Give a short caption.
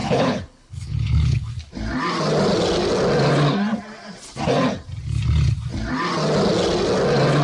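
Lion roaring.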